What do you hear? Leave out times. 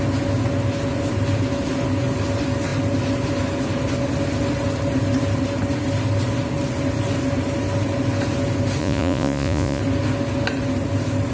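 A steady machine hum with several fixed tones runs throughout, under faint scrapes of a wooden spatula stirring squid in a wok.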